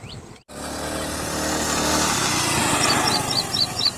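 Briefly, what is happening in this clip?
Small motor scooter riding past.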